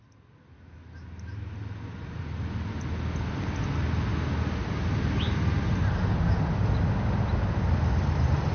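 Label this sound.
engine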